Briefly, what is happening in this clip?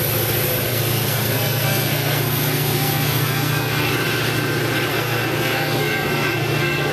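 Coaster commuter train passing and pulling away, its EMD F40PH-2C diesel locomotive running under power with a steady low engine rumble.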